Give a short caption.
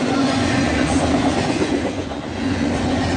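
Double-stack intermodal container cars of a BNSF freight train rolling past close by: a steady, loud rumble of steel wheels on the rails with a continuous hum.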